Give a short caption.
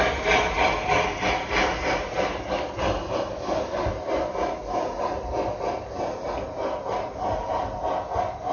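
Model steam locomotive chuffing from a TCS 501 steam sound decoder played through the tender's small speaker: an even, quick beat that slowly grows fainter.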